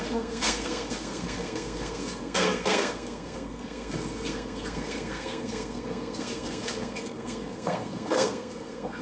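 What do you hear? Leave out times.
Kitchen clatter: metal bowls and utensils knocking together a few times.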